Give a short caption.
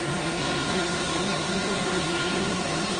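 Grizzly G0458Z open-end drum sander running with a steady whine.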